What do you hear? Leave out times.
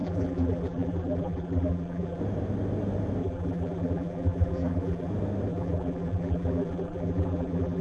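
Steady hum inside a stopped Akita Shinkansen Komachi (E3-series) passenger car, its onboard equipment running, with a constant low drone.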